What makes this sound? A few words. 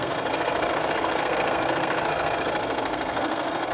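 sewing machine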